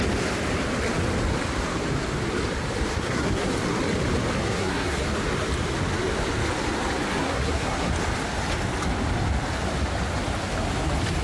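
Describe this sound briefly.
Sea waves washing in, with wind buffeting the microphone.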